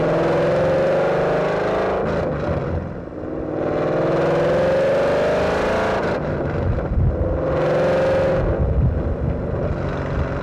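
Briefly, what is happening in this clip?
2012 Ford Mustang GT's 5.0 Coyote V8 with a manual gearbox, breathing through Borla long-tube headers, off-road X-pipe, ATAK axle-back and resonator delete.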